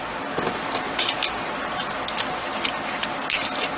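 Scattered small clicks and soft rustles of fingernails picking stick-on gems off their plastic backing sheet, with the sharpest click about three and a half seconds in.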